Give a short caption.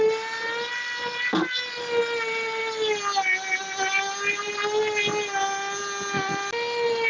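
Small handheld electric rotary tool with a wire brush attachment running at high speed against rusted steel parts of a vintage greens cutter, stripping the rust.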